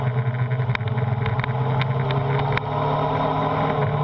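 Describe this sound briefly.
Honda CBR929RR's inline-four engine running at track speed under heavy wind rush.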